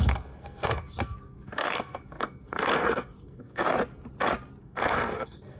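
Wheat grains being crushed in the screw-down cap of a Super Pro grain moisture meter as the cap is twisted by hand. There are about nine short grinding strokes, the last one longer. The cap is turned until it stops, milling the sample before a moisture test.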